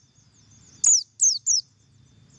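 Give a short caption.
Buxtoni white-eye (pleci) giving its double call: short, sharp, high notes that fall in pitch.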